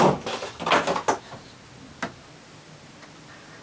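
Handling noise: several quick knocks and scrapes in the first second and a half, then one sharp click about two seconds in, as a paper model part and its thin support rod are worked into place.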